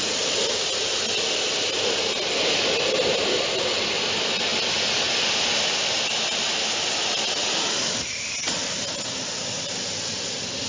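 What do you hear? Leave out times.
High-pressure water jet from a pressure washer lance, rinsing snow foam off a car radiator's fins and spattering the concrete floor: a steady, loud hiss.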